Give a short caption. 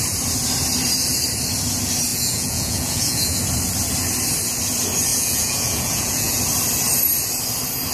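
Double-stack intermodal freight cars rolling past close by: a steady rumble of steel wheels on rail, with thin high-pitched wheel squeals coming and going as the train takes the curve.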